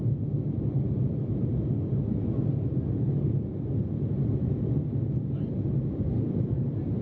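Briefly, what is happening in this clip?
Steady low engine and airflow noise inside a jet airliner's cabin as it climbs just after takeoff.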